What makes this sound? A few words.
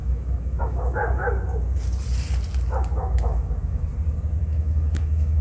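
dog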